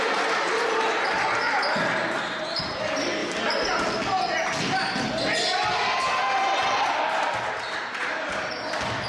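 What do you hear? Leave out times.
Live indoor basketball game.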